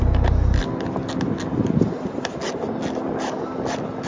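Socket ratchet clicking in short strokes as it backs out a bolt holding the plastic fender liner to the bumper, with light scraping of the tool against the parts. A low, steady hum cuts off about a second in.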